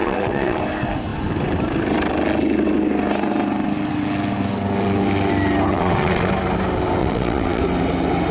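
PZL SW-4 Puszczyk light helicopter's turboshaft engine and rotor blades, a steady whine and beat over a rumbling noise as it banks close overhead, getting louder about two and a half seconds in.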